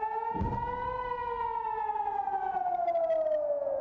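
Civil-defence air-raid siren wailing, its pitch rising slowly and then falling: a rocket alert warning of incoming rockets. A single low thump sounds about half a second in.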